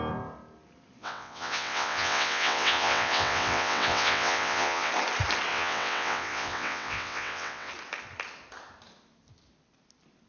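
The last held note of a flute and oboe duet dies away, and about a second later an audience breaks into applause, which goes on for several seconds and then fades out.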